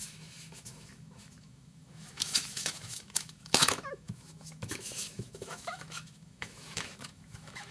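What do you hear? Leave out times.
Scattered handling noises of a DVD box set and its cards being moved about: short rustles, clicks and taps at irregular moments, over a low steady hum.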